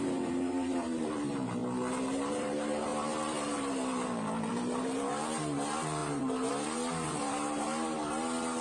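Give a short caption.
Sport motorcycle engine running half-submerged in floodwater, revved up and down again and again with the throttle.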